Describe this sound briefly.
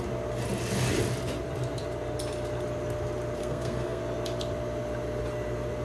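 Electric sewing machine running steadily with an even motor hum.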